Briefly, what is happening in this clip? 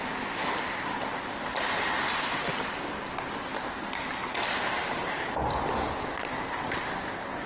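Ice hockey skates scraping and carving on the ice as a steady hiss, broken several times by sharp clacks of sticks and puck.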